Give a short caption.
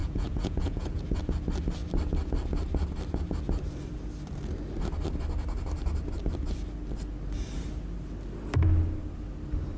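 Pencil scratching across paper in quick, short sketching strokes, over a low steady hum.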